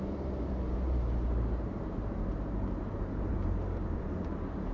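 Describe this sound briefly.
Car engine and tyre noise while driving on a city street.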